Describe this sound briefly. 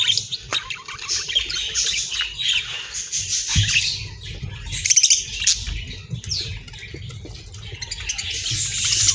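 A flock of budgerigars chattering and warbling continuously.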